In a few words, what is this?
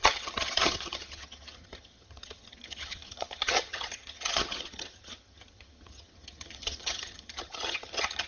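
card pack wrapper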